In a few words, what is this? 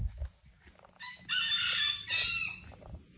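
rooster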